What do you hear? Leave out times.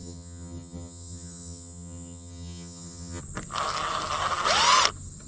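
Cordless impact driver driving screws into pressure-treated 2x6 lumber, in two loud spells.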